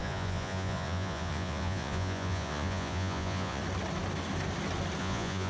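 Kubota rice combine harvester running steadily as it cuts the crop and moves forward, its diesel engine giving a low, pulsing drone over the noise of the cutting and threshing machinery.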